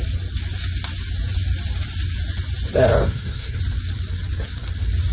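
Diced onion, carrot and celery sizzling in oil in a nonstick frying pan, a faint, steady frying hiss.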